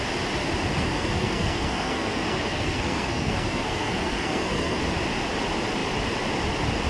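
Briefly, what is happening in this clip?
Water released through a dam's gates rushing and churning white over the spillway: a steady, even rushing noise.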